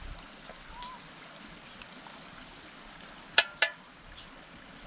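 Two sharp knocks about a quarter of a second apart, with a brief ring, over a low steady background noise.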